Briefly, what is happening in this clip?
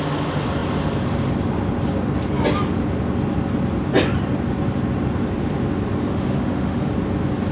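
Diesel railcar's engine idling steadily, a low even hum with a steady pitch.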